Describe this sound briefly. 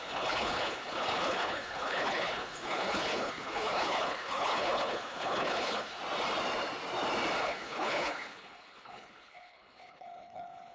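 A JR Freight container train passes close by: an electric locomotive and a long string of container wagons.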